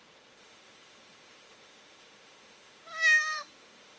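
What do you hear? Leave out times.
Hungry stray ginger cat meowing.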